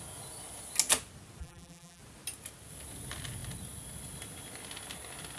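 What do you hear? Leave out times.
Hornby OO-gauge Peckett W4 model shunting locomotive running with a faint high motor whine and light rumble of wheels on the track.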